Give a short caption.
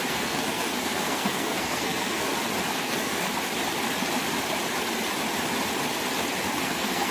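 Steady rush of flowing water, where a small inflow churns into the creek, with no break or change.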